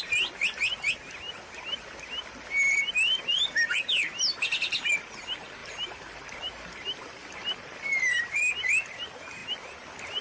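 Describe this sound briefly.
Songbird chirping in quick runs of short, high, rising notes, in several groups with pauses between, over a steady hiss of babbling water.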